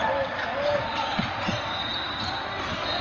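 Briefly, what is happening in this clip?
Basketball game sound in a large gym: a ball bouncing on the hardwood court, with a steady hubbub of players' and spectators' voices echoing through the hall.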